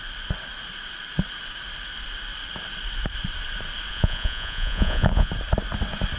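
Steady high-pitched drone of insects in tropical forest over a wash of rushing water, with a few low thumps, most of them clustered about four and a half seconds in.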